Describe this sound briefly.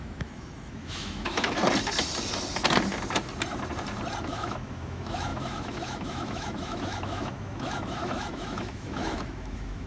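Epson M200 inkjet printer printing a nozzle check page.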